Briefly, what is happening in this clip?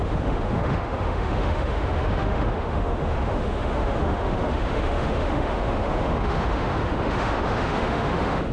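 Wind rushing over a camera microphone during a parachute descent under an open canopy: a loud, steady rush that swells and eases slightly.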